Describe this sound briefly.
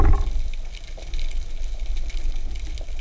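Underwater sound picked up through a camera's waterproof housing.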